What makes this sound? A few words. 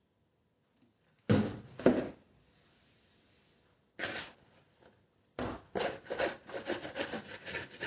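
dough kneading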